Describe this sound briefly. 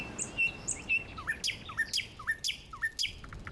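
A songbird singing.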